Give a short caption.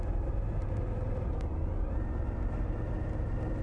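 Motorcycle riding along, its engine note rising and falling with the throttle under a heavy rumble of wind on the microphone.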